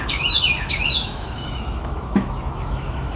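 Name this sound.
car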